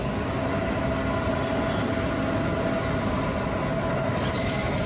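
Petrol pump dispenser running steadily while petrol flows through the nozzle into a motorcycle's fuel tank, with a faint steady whine.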